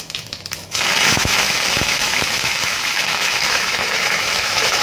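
Mustard seeds and urad dal crackling with scattered pops in hot oil in a stainless steel kadai. About a second in, curry leaves go into the oil and a loud, steady sizzle takes over, with pops running through it.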